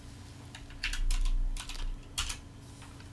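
Computer keyboard keystrokes: a short run of quick key presses, typing a dimension value into a CAD dialog.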